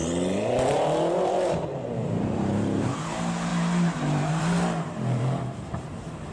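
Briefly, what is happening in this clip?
Performance car engines revving hard. One rises sharply in pitch as it accelerates.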